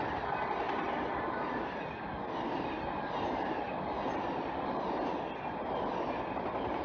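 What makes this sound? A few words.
train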